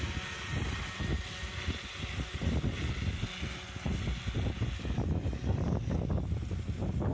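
Yanmar radio-controlled crop helicopter's engine and rotor running as it flies away across the field, with a steady high hiss that fades about four and a half seconds in. Gusty wind buffeting on the microphone rumbles throughout.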